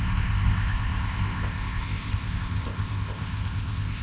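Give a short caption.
1937 Allis-Chalmers M crawler's 4.9-litre four-cylinder petrol/TVO engine idling steadily, not yet fully warm.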